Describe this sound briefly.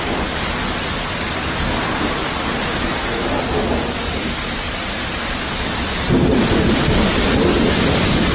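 Heavy rain falling steadily.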